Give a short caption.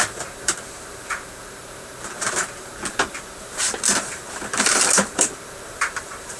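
Irregular sharp clicks and light knocks of hand tools and parts being handled on a tube radio chassis, as work on its power cord begins.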